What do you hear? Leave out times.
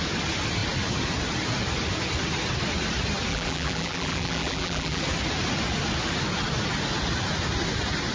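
A huge torrent of muddy floodwater pouring down, heard as a loud, steady rush of noise.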